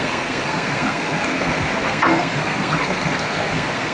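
Shallow stream running over rock, water washing around a metal gold pan held and swirled in the current. One brief louder sound about halfway through.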